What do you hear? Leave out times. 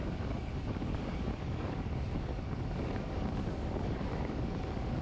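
Heavy wind rumble on the microphone of a Suzuki M50 motorcycle cruising at steady speed. The bike's V-twin engine runs underneath as a faint, even hum.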